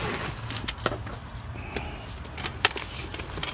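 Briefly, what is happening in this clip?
Papers, a cloth manual wallet and plastic bags being shuffled and rustled, with scattered light clicks and knocks of plastic trim, over a steady low hum.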